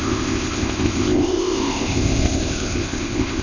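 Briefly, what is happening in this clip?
Yamaha Thundercat's 600 cc inline-four running through a Scorpion silencer with its baffle removed.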